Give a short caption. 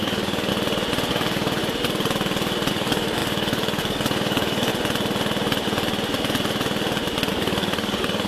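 A small engine running steadily.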